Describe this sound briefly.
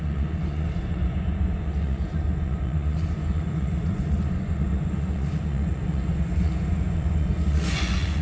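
Union Pacific freight train passing: its diesel locomotives' engines running with a steady low rumble.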